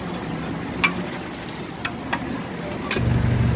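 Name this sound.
market ambience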